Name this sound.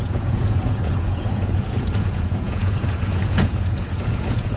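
motorboat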